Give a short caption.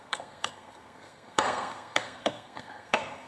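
A metal spoon scraping and knocking against a ceramic bowl while stirring grated coconut. The strokes and clicks come irregularly.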